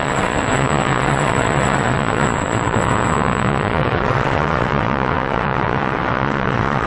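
Twin-engine Boeing 777 jet airliner in flight overhead, a steady low engine roar slowly fading as it flies away on approach, cut off abruptly near the end.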